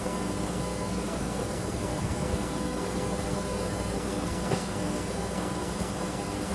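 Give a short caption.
Steady room tone: an even hiss with a low electrical hum, slowly growing louder.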